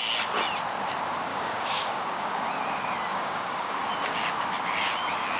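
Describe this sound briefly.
A flock of birds over the water calling again and again, many short calls overlapping, over a steady background hiss. The birds are going mental over bait thrown into the lake.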